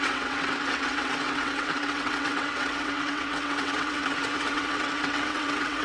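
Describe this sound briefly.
Cadence 600 W personal blender running continuously, very noisy, blending frozen strawberries and acerola with juice and water.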